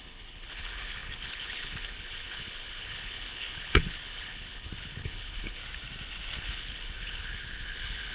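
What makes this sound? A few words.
skis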